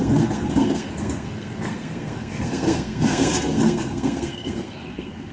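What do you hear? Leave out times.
Passenger coaches of an Indian Railways express rolling past at slow speed, their wheels rumbling and clattering over rail joints and points in uneven bursts.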